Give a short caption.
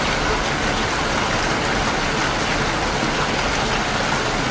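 Steady rain falling, an even hiss of many drops that holds level throughout without letting up.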